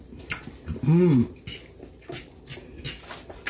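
A metal fork clicking and scraping against a pan of sauced spaghetti as it is stirred, in many light taps. Midway a short hummed voice sound rises and falls in pitch, the loudest sound.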